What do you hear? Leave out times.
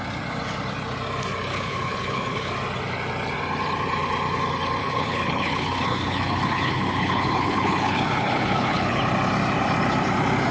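Sonalika DI 745 tractor's diesel engine running as it hauls a loaded trailer along a dirt track. It grows steadily louder as it approaches, its pitch wavering up and down.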